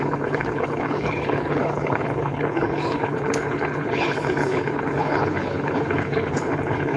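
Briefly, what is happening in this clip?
A large pot of bean and vegetable soup at a steady boil, the water bubbling evenly throughout.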